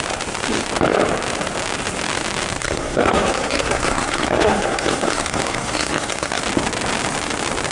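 Two handheld sparkler fireworks burning, a dense fizzing crackle of sparks, with three louder short pops about 0.9, 2.9 and 4.5 seconds in.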